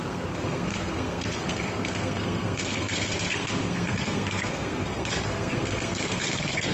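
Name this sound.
tearing bread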